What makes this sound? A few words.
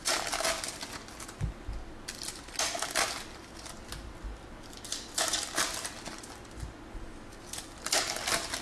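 foil wrapper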